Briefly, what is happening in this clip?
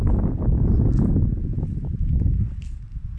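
Footsteps on a paving-stone floor, with rumbling handling noise on the phone microphone as it is carried around the car; scattered light clicks among the steps.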